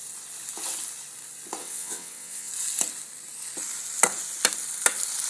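A masala of tomatoes, onion and cashews sizzling in a kadhai while a steel ladle stirs it, with a steady hiss and about eight sharp clinks of the ladle against the pan, the loudest in the second half.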